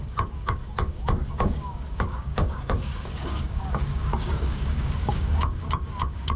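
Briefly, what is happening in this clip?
Steel meat cleaver chopping braised pork on a thick wooden chopping block.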